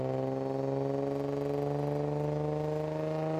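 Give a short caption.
Nissan 350Z's VQ35 V6 accelerating hard.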